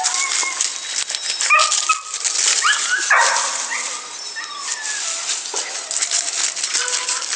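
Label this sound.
dog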